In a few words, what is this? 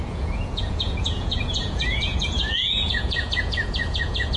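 bird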